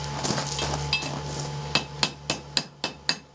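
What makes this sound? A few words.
hammer on anvil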